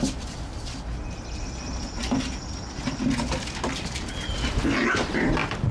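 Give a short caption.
Havanese puppies playing, with short puppy yaps and scuffling knocks.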